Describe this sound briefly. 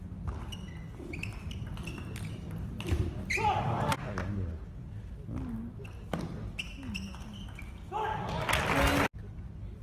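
Celluloid-plastic table tennis ball clicking off bats and table in a rally, sharp and quick.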